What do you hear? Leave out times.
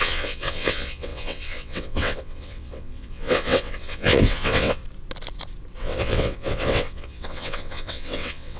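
Reformed blocks of baking soda, cornstarch and gym chalk crushed by hand: a continuous crumbly crunching and crackling with a few louder cracks scattered through.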